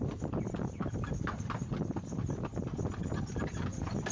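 A carriage horse's hooves clip-clopping on a paved lane as it pulls the carriage, several even strikes a second over a steady low rumble.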